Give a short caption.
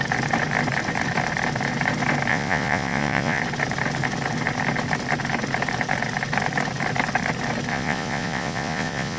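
Machine-tool spindle running steadily while a high-speed-steel tool takes a slow, light interrupted cut across the two lugs of the spinning steel arbour.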